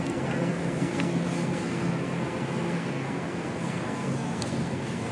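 Steady low hum and rumble of supermarket background noise, with a few faint light clicks.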